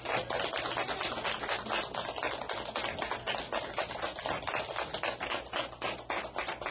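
Audience applauding: many hands clapping in a dense, steady clatter that eases a little near the end.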